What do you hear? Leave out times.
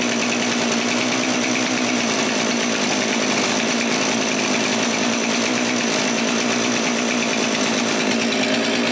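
Two-stroke chainsaw engine running steadily on the bench while brake cleaner is sprayed around its crankcase to test for an air leak.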